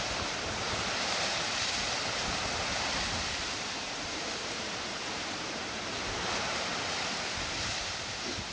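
Steady rushing of wind and distant surf, swelling and easing every couple of seconds, with low wind buffeting on the microphone near the start.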